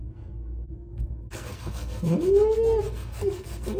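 A knife sawing through a loaf of homemade rice bread, a rubbing rasp that starts about one and a half seconds in. A few short tones that rise and fall sound over it.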